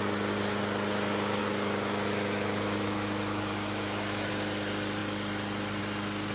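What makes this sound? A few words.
lawn mower engine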